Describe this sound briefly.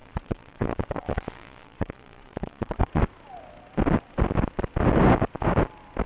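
Onboard audio of an FPV racing quadcopter in flight: loud, irregular, distorted crackling bursts. A faint motor whine rises and falls beneath them in places.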